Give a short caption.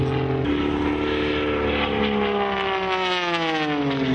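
Edge 540 aerobatic plane's six-cylinder Lycoming engine and propeller running at high power.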